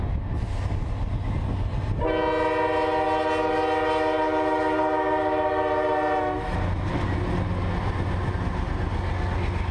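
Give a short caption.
CSX freight locomotives rumbling as they approach.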